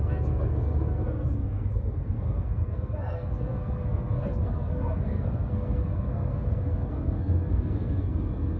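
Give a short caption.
Steady low drone of a semi-truck's engine and road rumble heard from inside the cab at highway speed.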